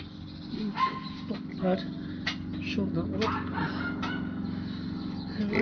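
Steel trowel tapping and scraping on brick and mortar as a course is checked with a spirit level, over a steady low machine hum, with a few short bird calls.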